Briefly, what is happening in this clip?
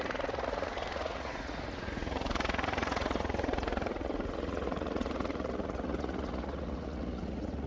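Mil Mi-24 Hind attack helicopter flying past low overhead: twin turboshaft engines and main rotor, a steady low rotor drone under a rushing noise.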